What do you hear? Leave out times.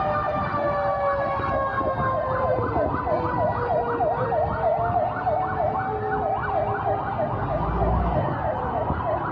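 Several fire truck sirens sounding at once and overlapping.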